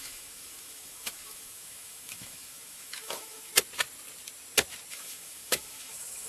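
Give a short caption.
Long-handled digging bar jabbed repeatedly into hard, dry soil to dig a post hole.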